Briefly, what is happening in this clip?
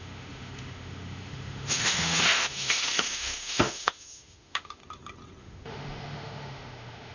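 A car tyre rolling over and crushing small objects one after another, over the low sound of the car's engine.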